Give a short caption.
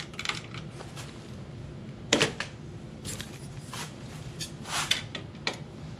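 A cordless drill-driver whirs and winds down as it drives a screw into a metal bolt latch.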